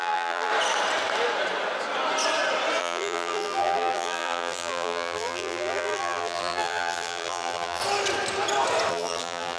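Handball being bounced on an indoor sports-hall floor during play, with players and spectators calling out.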